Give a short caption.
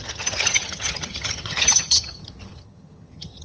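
Plastic bags and bubble wrap crinkling while small kit parts are unwrapped by hand, mixed with small clicks and clinks of the metal parts.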